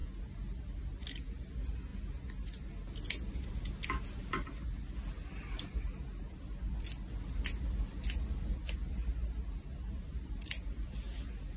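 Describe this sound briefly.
Small scissors snipping through the white fabric around embroidered earring pieces.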